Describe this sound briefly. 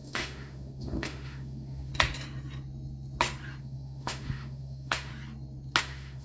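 Kitchen knife chopping boiled spinach on a plastic chopping board.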